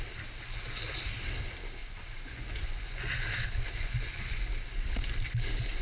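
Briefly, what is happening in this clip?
Wind rumbling on the microphone while riding downhill, with the swishing hiss of a snowboard carving turns through powder snow.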